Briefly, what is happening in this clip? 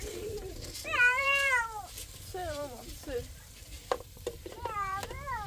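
A steel ladle stirring and knocking against a pot of vegetables frying over a wood fire, with sharp knocks now and then.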